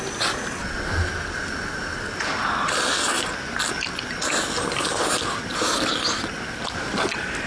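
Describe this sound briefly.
Close-up eating sounds: meat chewed and broth slurped in several noisy bursts, with short sharp clicks of chopsticks against a bowl.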